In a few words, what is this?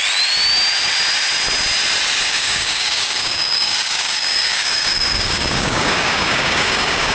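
angle grinder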